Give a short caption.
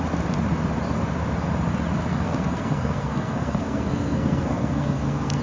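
Electric motor and geartrain of a 1:10 scale RC4WD Gelande 2 Defender 90 crawler whining as it crawls over loose dirt and gravel.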